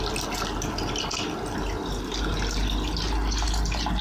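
Water poured from a plastic jug into a stainless steel pot of toasted rice and small pasta, splashing into the grains.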